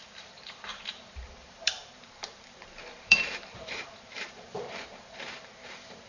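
Close-up chewing of crunchy Reese's Puffs cereal, with irregular small crackles, and a metal spoon clinking against the cereal bowl twice with a short ring, about one and a half and three seconds in.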